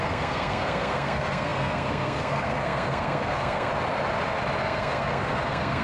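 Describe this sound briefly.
Airbus A380's four jet engines running at taxi thrust as the airliner taxis close by.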